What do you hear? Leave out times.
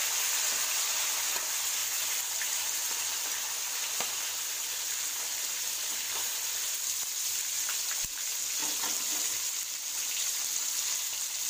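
Salt-and-turmeric-rubbed fish heads hit hot oil in a wok and set off a loud sizzle.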